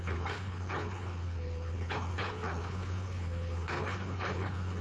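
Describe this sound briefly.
Komatsu PC210-10 hydraulic excavator's six-cylinder diesel engine running steadily under load.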